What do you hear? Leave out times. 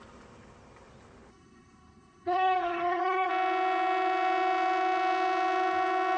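Norwegian civil defense siren sounding one long steady tone at a constant pitch.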